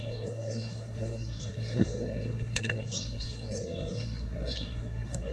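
A dove cooing over and over, about one soft coo a second, with small birds chirping faintly in the background.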